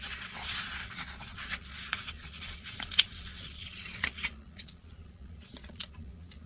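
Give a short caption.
Paper and sticker sheets rustling and rubbing under fingers as stickers are peeled off and pressed onto planner pages, with a few sharp clicks.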